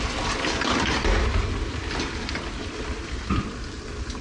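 A few metal clanks and knocks as a steaming stockpot and its lid are handled in a stainless steel kitchen sink, the loudest about a second in, then a few light clicks.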